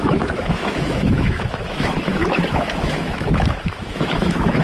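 Wind gusting over the microphone in uneven buffets, with water lapping and splashing against a canoe.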